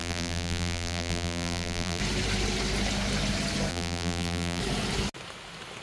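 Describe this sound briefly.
Water pouring and running steadily into a koi pond, with a low steady hum underneath.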